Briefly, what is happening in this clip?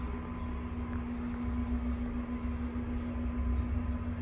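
Historic Otis hydraulic freight elevator travelling: a steady low hum and rumble from the hydraulic drive, with a steady droning tone over it and a few faint clicks.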